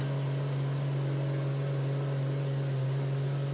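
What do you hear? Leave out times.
Hitachi Zaxis 200-5G excavator's diesel engine running steadily under load as the machine tracks along, its pitch dipping and rising slightly a few times.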